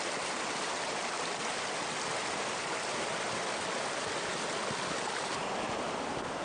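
Mountain creek rushing steadily, an even water noise that turns slightly duller about five seconds in.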